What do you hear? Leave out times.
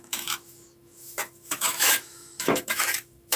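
Mason's trowel working cement mortar around a PVC floor drain and its pipe.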